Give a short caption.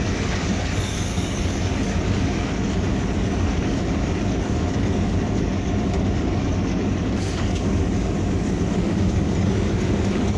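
Hitachi PHA-20 diesel-electric locomotive heard from inside its cab: the engine runs with a steady low hum as the train rolls along the track. Brief high-pitched squeals cut in several times, typical of wheel flanges squealing on the rail.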